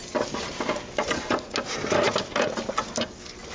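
Irregular light clicks and taps of gloved hands working a rubber timing belt onto the toothed camshaft gears and tensioner of a 1996 Volvo 850 Turbo engine.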